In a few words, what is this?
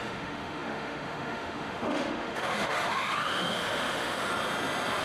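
milling machine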